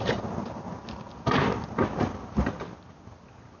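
A few faint rustles and light knocks from someone moving about on dry-leaf-covered ground, tossing out a plastic target. They die away after about three seconds.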